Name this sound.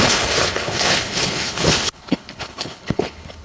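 footsteps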